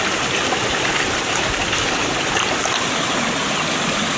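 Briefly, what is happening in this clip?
Irrigation water flowing steadily along an earthen channel and into flooded garden beds, with a few faint short knocks.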